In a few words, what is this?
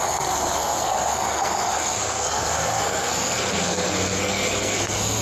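insects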